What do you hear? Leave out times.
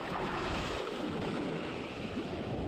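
Surf washing up the beach and swirling in the shallows around a hand rinsing gutted fish, with wind buffeting the microphone.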